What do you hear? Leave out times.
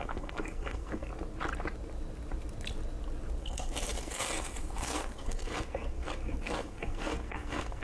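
Close-miked eating: crisp crunching bites into deep-fried battered food, mixed with wet chewing and slurping of sauce-coated rice cakes and chewy glass noodles.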